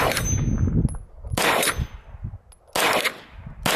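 CZ Scorpion Evo 3 S1 9mm pistol firing four single shots about a second and a half apart. Each shot is followed by a brief, high metallic ring.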